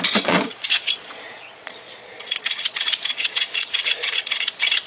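Ratcheting PEX tubing cutter cutting through PEX pipe: a few clicks early, then a quick run of sharp ratchet clicks from about halfway in.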